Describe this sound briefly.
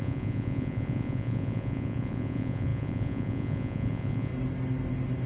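A steady low hum with a faint high whine held on one note, unchanging in level.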